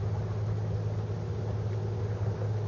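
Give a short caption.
Steady low engine drone, an even hum that holds one pitch throughout.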